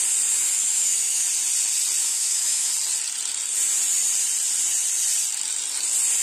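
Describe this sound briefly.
Angle grinder with a sanding disc grinding a wooden sickle handle.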